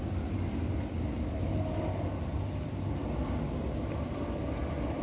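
Steady low rumble of a car in motion, with road and engine noise heard from inside the cabin.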